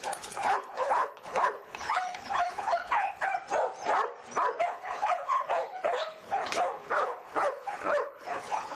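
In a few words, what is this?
dog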